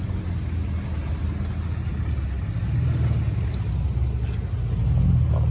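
Off-road vehicle's engine running at low revs, a low steady drone that swells a little about halfway through and again near the end.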